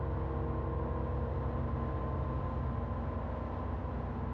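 A large engine running steadily: a deep, even rumble with a faint steady whine over it.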